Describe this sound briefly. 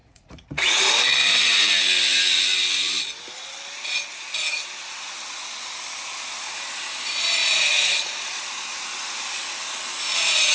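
Angle grinder cutting stack stone veneer in about five loud bursts. The motor's whine sags each time the blade bites into the stone and climbs back between cuts.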